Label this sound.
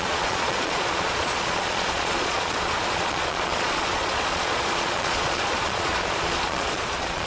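creek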